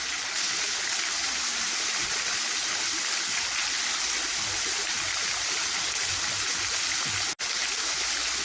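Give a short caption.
Fountain water splashing and falling in a steady, dense hiss.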